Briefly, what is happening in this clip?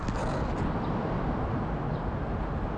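Steady wind rumble on a GoPro camera's microphone.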